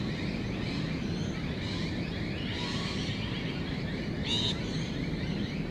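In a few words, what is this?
bird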